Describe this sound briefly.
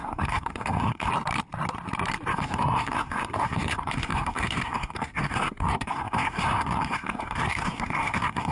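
Camera-on-a-running-dog sound.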